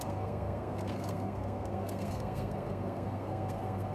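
A few faint, scattered clicks and taps of metal tweezers handling small wires and a circuit board, over a steady low hum.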